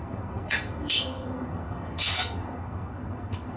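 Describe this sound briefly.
African grey parrot making a string of short sounds.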